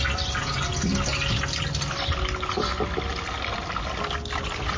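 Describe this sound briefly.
Water splashing and dripping in a metal basin as beef hooves are rubbed and scraped clean by hand, with irregular short splashes and scrapes.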